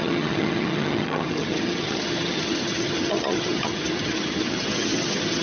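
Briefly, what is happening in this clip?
Beef and vegetables sizzling in a Happycall double-sided frying pan, with a few sharp clacks of tongs and lid against the pan as the food is turned.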